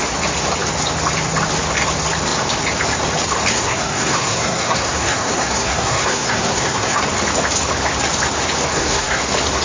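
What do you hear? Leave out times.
Steady light rain falling, with scattered single drops ticking close by.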